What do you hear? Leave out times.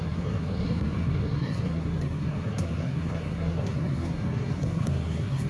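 Steady low engine hum, unchanging throughout, with faint crowd murmur and a few light clicks.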